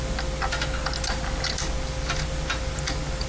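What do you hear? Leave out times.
Irregular small clicks and taps of a metal mounting bracket and its bolts being handled and fitted onto an LED light's housing, over a steady faint hum.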